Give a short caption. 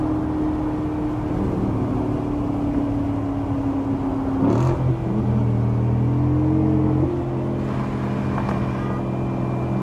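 Performance car engines accelerating hard in highway roll races, heard from inside one of the cars. The engine notes climb and step down at each gear change, over steady road noise.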